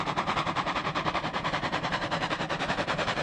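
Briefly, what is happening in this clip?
Ex-GWR 57xx pannier tank steam locomotive L92 working a goods train past at close range: rapid exhaust beats.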